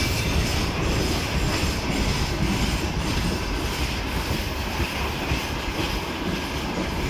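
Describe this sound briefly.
Loaded freight wagons of a long goods train rolling past close by, with a steady rumble and clatter of wheels on the rails.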